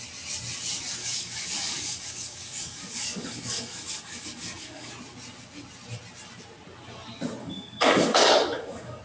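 Whiteboard eraser wiping marker writing off a whiteboard in quick back-and-forth strokes, a soft scratchy rubbing that runs for about seven seconds. About eight and a half seconds in there is one short, louder burst of noise.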